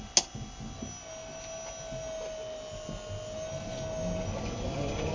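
Inside the cabin of an electric-converted BMW E46: two sharp clicks, then a steady electric whine from the drive system, with a low rumble building near the end as the car gets moving.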